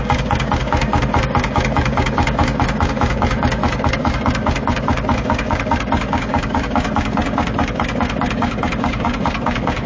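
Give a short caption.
Field Marshall Series 2 tractor's single-cylinder two-stroke diesel engine idling, a steady, even rhythm of beats with no change in speed.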